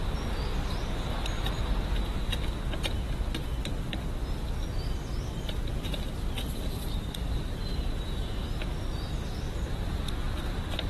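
A crow's beak pecking and tapping at food in a feeding tub: irregular sharp clicks, some in quick clusters, with faint songbirds chirping in the background.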